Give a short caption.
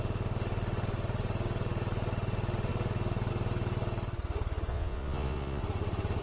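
Royal Enfield Bullet 500's single-cylinder four-stroke engine running steadily while the motorcycle is ridden along.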